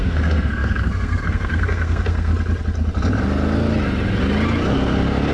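Can-Am Renegade XMR 1000 ATV's V-twin engine running as it rides a muddy trail, at light throttle at first, then pulling harder with rising and falling revs from about halfway through.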